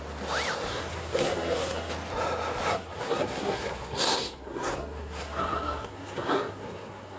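Zipper on a hammock's mesh bug net being drawn in several short runs, with nylon fabric rustling between them; the longest, loudest rasp comes about four seconds in.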